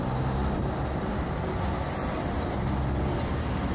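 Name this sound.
tractor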